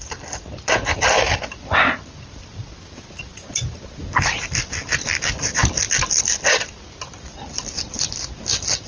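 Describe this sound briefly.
Steak knife sawing through a thick seared top blade steak in rapid back-and-forth strokes. It comes in several runs with short pauses between them.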